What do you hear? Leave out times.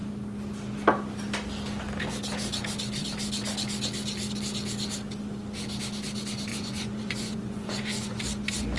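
Watercolour brush stroking back and forth across paper in several spells, a soft rubbing scratch, with a few sharp clicks in between. A steady low hum sits underneath.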